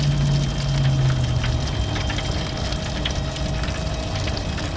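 Propane gas grill burners running under a turning rotisserie, with melted butter and turkey drippings sizzling and crackling as the butter is brushed on: a steady rushing hiss with scattered sharp crackles.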